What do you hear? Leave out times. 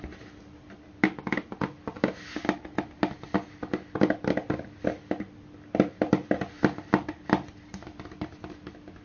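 Fingernails tapping and scratching on a plastic bottle of foaming bathroom cleaner.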